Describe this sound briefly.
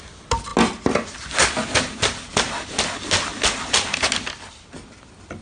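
Self-adhesive vinyl film being sprayed and smoothed down with a cloth.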